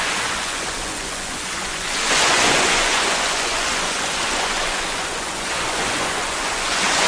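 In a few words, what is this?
ocean waves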